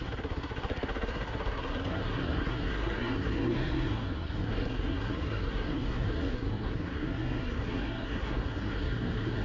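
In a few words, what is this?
motorcycle engine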